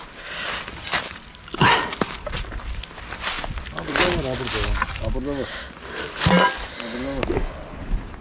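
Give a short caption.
Steps and scuffing on stony, leaf-covered ground, with scattered sharp knocks.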